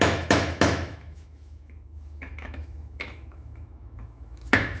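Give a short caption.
Hammer blows on a seized metal fitting of an air compressor, struck to make it turn.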